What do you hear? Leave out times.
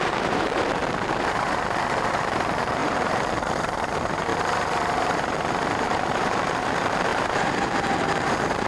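Go-kart engine running at speed on track, its pitch rising and falling as the kart accelerates and eases off through the corners, under heavy wind noise on the onboard microphone.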